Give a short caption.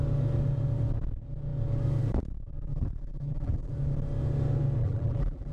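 Boat engine running steadily at cruising speed, heard from inside a small pilothouse cabin, with water rushing along the hull.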